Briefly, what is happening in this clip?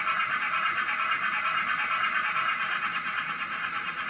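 Recorded steam sounds from a Zimo sound decoder in a Bachmann GWR prairie tank model, played through its small onboard speaker. A loud steam hiss, typical of open cylinder drain cocks.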